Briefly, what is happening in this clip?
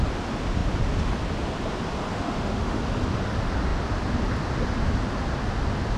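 Steady rush of river water, with wind buffeting the microphone as an uneven low rumble.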